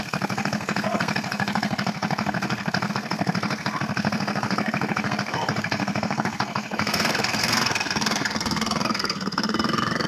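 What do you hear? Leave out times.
Minibike engine running at a steady idle.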